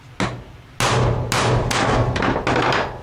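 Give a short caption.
Hammer blows on a steel bearing driver, knocking at a seized bearing in the aluminium rear carrier hub of a Polaris Outlaw ATV. A few spaced strikes come first.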